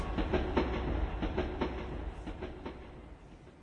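The backing track's closing fade-out: a rhythmic percussion pattern of regular hits that grows steadily quieter and then cuts off at the end.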